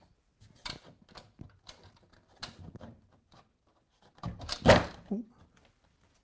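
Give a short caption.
Handling knocks, clicks and scrapes of a plywood board and M8 threaded steel bars as the bars are threaded up through holes in the board and the board is settled onto them. The knocks come irregularly.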